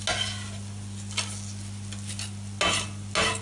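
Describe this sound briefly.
A spatula scrapes and taps on a hot griddle plate as cooked chocolate pancake strips are gathered up.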